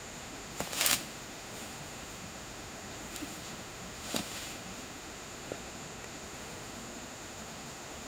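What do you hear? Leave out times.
A few brief crackles and snaps of twigs and dry leaf litter in forest undergrowth as mushrooms are picked by hand.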